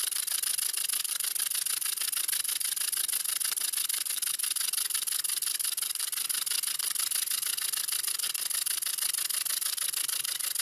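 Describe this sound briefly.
Handmade brass V-twin model steam engine running steadily, new and not yet run in: an even, continuous hiss of exhaust steam.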